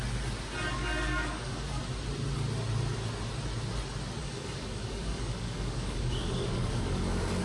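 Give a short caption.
Two short vehicle-horn toots over a steady low traffic rumble.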